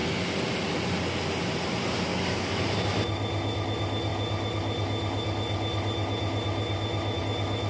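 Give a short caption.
Mugunghwa-ho passenger train rolling along the platform.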